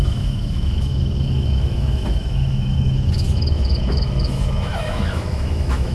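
Night ambience of crickets: a steady high trill, with a short run of about six quick chirps about three seconds in, over a low steady hum.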